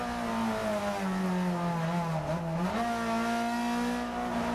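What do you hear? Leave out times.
Race car engine heard from inside the cabin, pulling hard through the gears.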